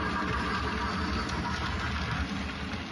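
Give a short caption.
00 gauge model train running on the layout's track.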